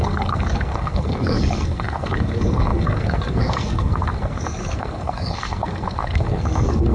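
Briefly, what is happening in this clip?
Water from a small rock garden fountain pouring from stacked pots into a stone basin and spilling through a spout: a steady splashing trickle.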